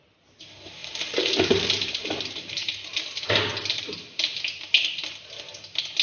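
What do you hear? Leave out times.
Spices crackling and sizzling in hot mustard oil in a kadhai.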